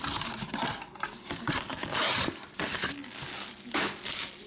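Foil trading-card pack wrappers being torn open and crinkled, in a series of short rustling bursts, the longest about two seconds in.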